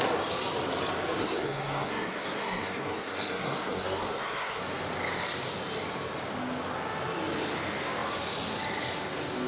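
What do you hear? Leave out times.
Several electric radio-controlled cars racing round an indoor track: high-pitched motor whines rise and fall over and over as they accelerate and brake, over a steady hiss of tyres.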